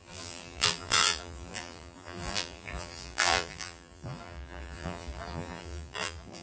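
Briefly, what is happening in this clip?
A metal spoon clinking and scraping against a stainless steel saucepan while boiling rotini pasta is stirred, with a metal spoon set down on the countertop in between. The clinks come singly at irregular intervals.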